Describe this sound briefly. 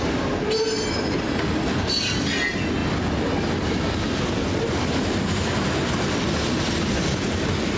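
A freight train's cars rolling past with a steady rumble.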